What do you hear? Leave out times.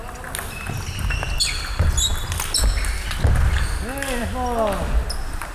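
Scattered sharp clicks of table tennis balls bouncing off tables and bats in a sports hall, with people talking in the background.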